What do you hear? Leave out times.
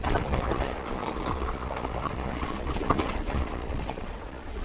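Electric mountain bike riding over rough, rocky singletrack: tyres crunching on loose stone and gravel, with frequent sharp knocks and rattles as the bike hits rocks, under a steady rumble of wind on the microphone.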